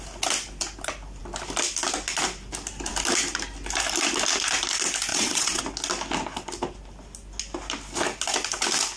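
Stiff clear plastic blister packaging crackling and crinkling, with small plastic toy kitchen pieces clicking against it as they are pulled out, in irregular bursts.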